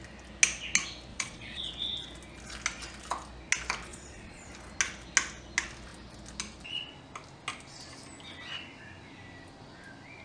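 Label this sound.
spoon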